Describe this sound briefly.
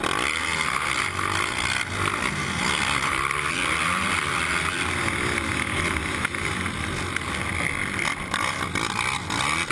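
Four-stroke race quad's engine at full race pace, heard close up from the onboard mount, revving up and down again and again with the throttle and gear changes.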